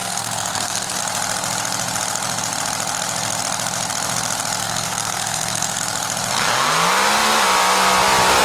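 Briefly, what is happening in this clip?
Mega mud truck's big engine idling with a steady rumble.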